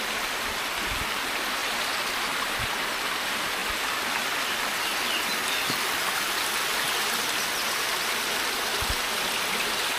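Steady, even hiss of running water, with a few faint low knocks.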